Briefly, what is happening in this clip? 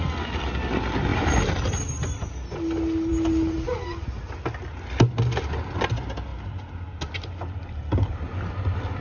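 Mack rear-loader garbage truck's diesel engine idling and revving up and back down, the rev-ups that drive the packer hydraulics while trash is loaded into the hopper.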